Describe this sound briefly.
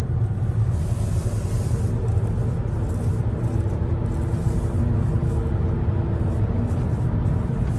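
Low rumble of a 2008 Volkswagen Passat 1.8 TSI running.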